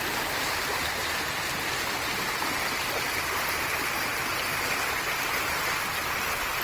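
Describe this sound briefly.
Fast, muddy water rushing and churning along a narrow concrete-lined canal, a steady rush of flowing water.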